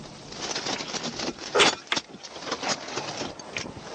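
A string of sharp knocks and rustles close to the microphone, the loudest about two seconds in, over a low steady traffic hum.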